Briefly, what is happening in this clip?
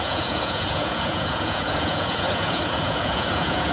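Class 47 diesel locomotive's Sulzer V12 engine approaching from a distance, a low rumble slowly growing louder.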